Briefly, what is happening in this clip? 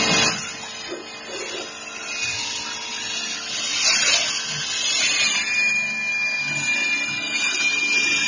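Electric pressure washer running, its pump motor humming steadily while the water jet hisses against a car's side panels.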